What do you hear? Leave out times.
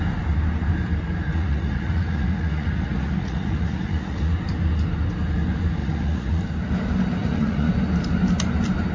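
Steady low rumble of a moving double-decker train car heard from inside the passenger cabin, with a few sharp clicks.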